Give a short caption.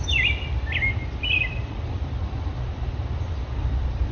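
Bird chirping outdoors.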